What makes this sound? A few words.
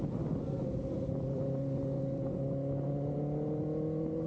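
motorcycle exhaust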